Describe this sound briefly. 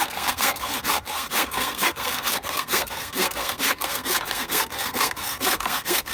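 Handsaw cutting through a dead, fire-killed branch with rapid, steady back-and-forth strokes.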